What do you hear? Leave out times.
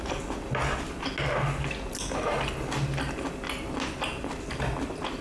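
Close-miked eating: a spoon clinks and scrapes against a small bowl and a pan, with chewing of stir-fried octopus, pork belly and noodles.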